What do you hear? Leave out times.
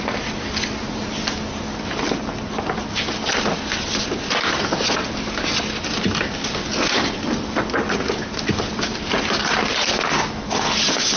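Folded paper road map being handled and unfolded.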